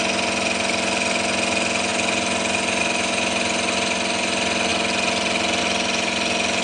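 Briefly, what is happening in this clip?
Vertical milling machine taking a cut.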